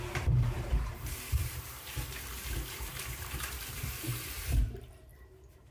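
Wall-hung toilet flushing: water rushing through the bowl, cutting off suddenly about four and a half seconds in. A thump about half a second in.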